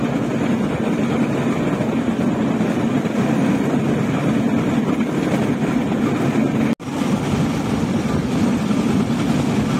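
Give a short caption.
Railway motor trolley running along the track at speed: a steady drone of engine and wheels on the rails.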